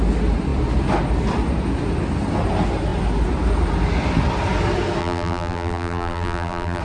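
Steady low rumble of a vehicle or machinery, with two faint clicks about a second in.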